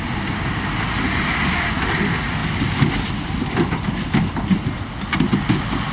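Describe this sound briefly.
Diesel dump truck engines running while the trucks tip their beds and unload dirt, a steady low rumble.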